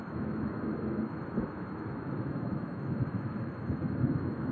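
Gusty storm wind buffeting the microphone: a low rushing rumble that swells and falls from moment to moment.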